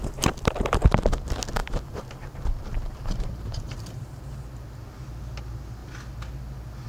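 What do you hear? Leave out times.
Night thunderstorm ambience.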